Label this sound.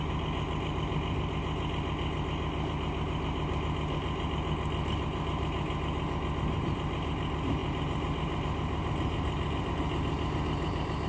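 train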